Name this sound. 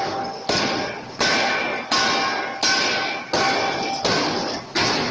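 forging hammer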